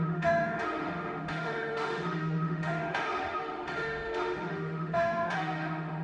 poffabro - dietro al campanile mezzogiorno
campane di poffabro con la pioggia a ottobre (ROMANSOUND) edirol
Frisanco Pordenone, Italy